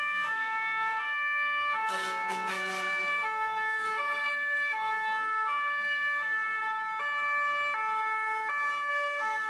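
Two-tone emergency vehicle siren on a fire engine, alternating steadily between a high and a low note about every three-quarters of a second, fading out near the end.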